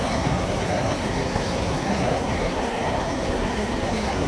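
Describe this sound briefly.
Horn of an approaching Humsafar Express locomotive: a long blast and two shorter ones.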